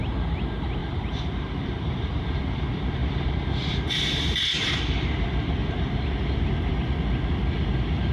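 Distant Canadian Pacific freight train approaching, its diesel locomotives making a steady low rumble. A brief high hiss stands out about halfway through.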